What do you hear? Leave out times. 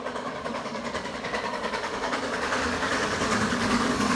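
Steam locomotive with a passenger train approaching and running through at speed under power.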